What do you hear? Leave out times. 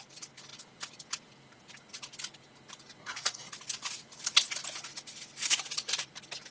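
A Nerf Elite 2.0 Sly Shot blaster and its packaging being handled while it is unboxed.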